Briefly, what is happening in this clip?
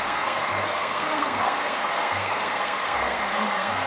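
Handheld hair dryer running steadily, blowing on a dog's coat.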